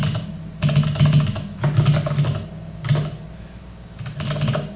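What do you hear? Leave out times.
Typing on a computer keyboard.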